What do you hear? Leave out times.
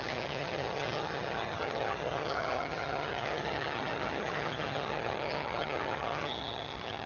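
Basketballs being dribbled on a hardwood gym floor amid the chatter of players and spectators, echoing in a large hall, with short high squeaks now and then.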